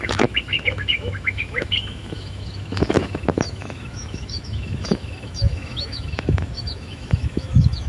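Birds chirping faintly in many short, quick calls, with a few soft knocks scattered through.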